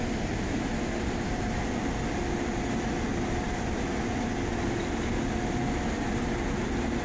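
Steady interior noise of an MTR Tung Chung Line A-Train passenger car: an even rumble and hiss with level electrical hums, one of them fading in and out.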